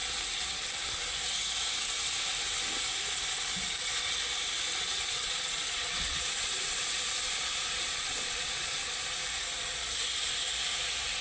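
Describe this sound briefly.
Chicken wings sizzling in hot oil as pieces are laid one by one into a pot to brown; the frying hiss and crackle steps up louder each time more chicken goes in, with a few soft thuds as pieces are set down.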